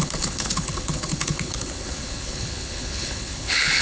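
Typing on a computer keyboard: a quick run of keystroke clicks for about two seconds, then a short breathy hiss near the end.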